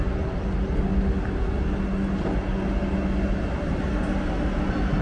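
Vande Bharat Express electric multiple-unit train noise: a steady rumble with a constant low hum.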